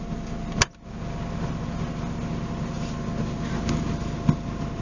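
A car's engine idling steadily, heard from inside the cabin, with a sharp click about a second in as the passenger door is opened and a passenger climbing in. A heavy thump comes at the very end, as the car door is shut.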